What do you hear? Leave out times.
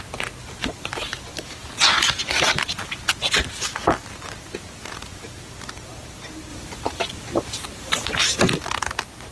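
Glossy photobook pages being turned by hand: short paper swishes and flaps in a few separate bursts, with quiet between.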